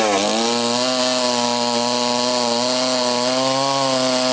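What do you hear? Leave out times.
Two-stroke chainsaw running at high revs and cutting into a tree trunk, its engine note rising and falling as the chain bites into the wood.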